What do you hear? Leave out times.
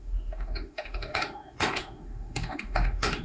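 Keys being tapped in short irregular runs of sharp clicks while a sum is worked out.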